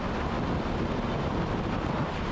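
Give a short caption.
Rental go-kart engine running hard at lap speed, heard from the driver's seat with wind rushing over the camera.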